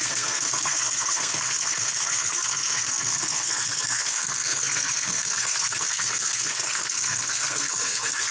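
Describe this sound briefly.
Water running steadily into and through a fish-fry rearing tank, a constant even rush with no pauses.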